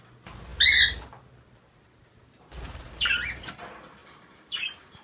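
Pet budgerigars chirping: one loud, bright chirp about a second in, then softer chirps around three seconds in and a short one near the end, with a low rumble under the first two.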